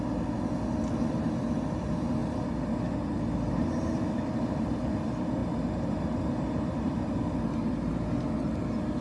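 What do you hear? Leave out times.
JCB backhoe loader's diesel engine running steadily as the backhoe arm digs and loads soil.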